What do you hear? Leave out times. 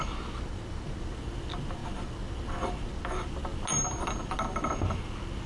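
Steel parts of a hot tapping machine clinking as the left-hand-threaded packing retaining nut is unscrewed by hand.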